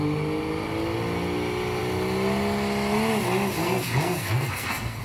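Diesel pickup engine under full load pulling a sled, its note climbing steadily, then surging up and down several times near the end before dropping away.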